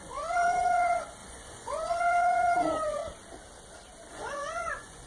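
Orange tabby cat crying out: two long drawn-out calls of about a second each, then a shorter one that rises and falls near the end.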